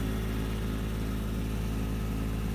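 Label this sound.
loader engine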